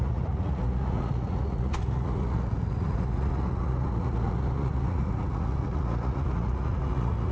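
Honda CB150F motorcycle's single-cylinder engine running steadily while riding through traffic, under a constant low rumble. A brief sharp click comes about one and a half seconds in.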